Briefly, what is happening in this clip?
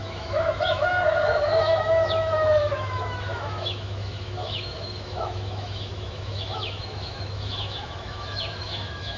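Roosters crowing.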